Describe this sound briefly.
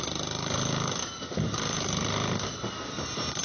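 Corded electric demolition hammer (jackhammer) chiselling into a concrete wall.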